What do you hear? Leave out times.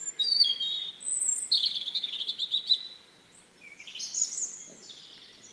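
Chicks peeping in scattered bursts of short, high cheeps, many falling in pitch, with quiet gaps between the bursts.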